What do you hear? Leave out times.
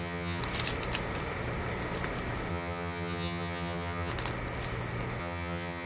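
Light scattered clicks and ticks of chrome trading cards being handled and sorted, over a steady low hum.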